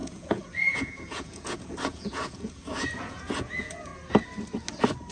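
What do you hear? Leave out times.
Kitchen utensils at work.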